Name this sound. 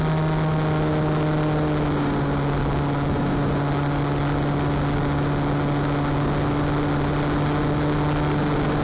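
RC plane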